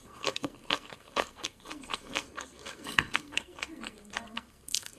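Close-miked chewing of food: many quick, irregular wet mouth clicks and small crunches.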